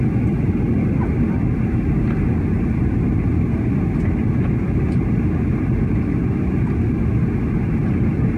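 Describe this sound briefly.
Jet airliner cabin noise heard at a window seat on the descent into the airport: a steady low rumble of engines and rushing air.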